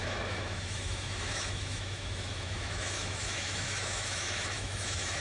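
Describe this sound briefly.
Cutting torch flame hissing steadily against a steel pipe as it preheats the metal for a cut, with a few short louder hisses.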